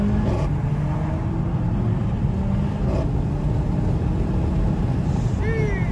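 Mercedes-AMG CLA45's turbocharged four-cylinder engine heard from inside the cabin, pulling under acceleration with its pitch climbing steadily. About three seconds in the pitch falls back, then climbs again.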